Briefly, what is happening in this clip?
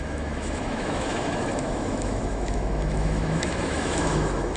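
Street traffic.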